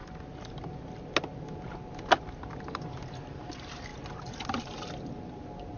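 Plastic classifier sieve being handled and lifted out of a water-filled bucket, with water sloshing and dripping. Two sharp plastic clicks come about a second apart, the second the loudest, and a few softer knocks follow later.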